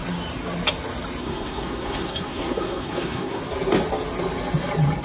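Kitchen faucet running into a stainless-steel sink while hands are rinsed under the stream. It comes on suddenly at the start and shuts off shortly before the end, with one sharp knock about four seconds in.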